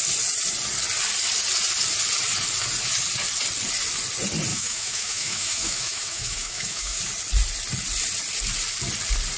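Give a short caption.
Rice and vermicelli sizzling as they toast in hot oil in a frying pan, stirred with a spoon: a steady hiss.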